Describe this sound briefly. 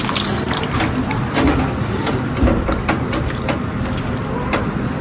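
Wooden spoon stirring red salsa through beef and nopales in a skillet: soft scraping and wet stirring.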